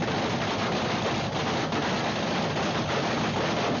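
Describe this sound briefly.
Supercharged Top Fuel dragster V8 running in the pits while being tuned, a loud, rough, steady roar.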